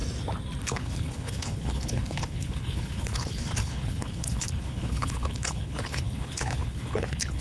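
Close-up eating sounds of two people biting into and chewing boiled pig cheek with fresh herbs: many short wet clicks and crunches, with fingers tearing at the meat. A steady low rumble of wind on the microphone lies underneath.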